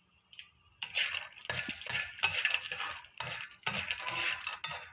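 Spatula scraping and clattering against a metal wok as almonds are stirred in ghee. It is quiet at first, then quick, irregular scrapes start about a second in.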